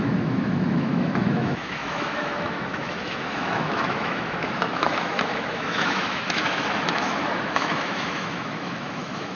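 Ice hockey rink sounds: skate blades scraping on the ice and several sharp clacks of sticks on a puck, over a steady hiss. A low rumble cuts off abruptly about one and a half seconds in.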